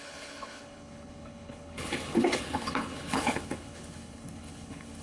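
A few light knocks and clinks of dishes being handled on a table, bunched together about halfway through, over a faint steady hum.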